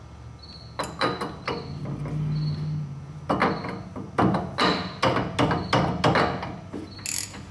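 Hand ratchet clicking in repeated bursts as it works a slotted spindle-nut socket on a full-floating rear axle's spindle nut, after a few metal clinks as the socket goes onto the nut. The nut is far tighter than its hand-tight spec, over-tightened in the mechanic's view.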